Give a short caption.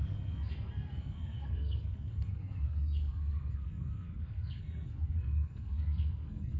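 Outdoor ambience: a steady low rumble with birds chirping.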